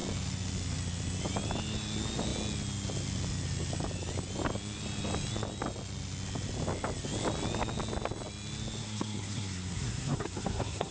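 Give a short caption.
Quadcopter's electric motors and propellers whirring close to the onboard camera in flight.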